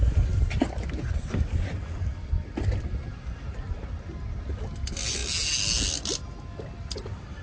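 Wind rumbling on the microphone over the clicking of a fishing reel being cranked as a hooked fish is reeled up toward the boat. A brief rush of hissing noise comes about five seconds in.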